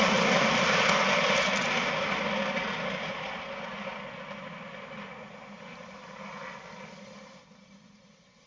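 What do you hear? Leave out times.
Delta II rocket lifting off close by.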